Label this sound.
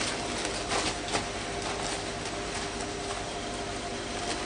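foil balloon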